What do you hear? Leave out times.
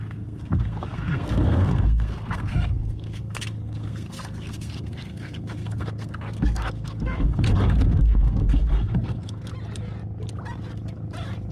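Paddle strokes splashing water along a small outrigger canoe, with scattered knocks against the boat.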